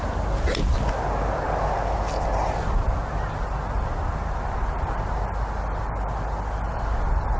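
Golf iron striking a ball off turf: one sharp click about a second in, over a steady low rumble of wind on the microphone.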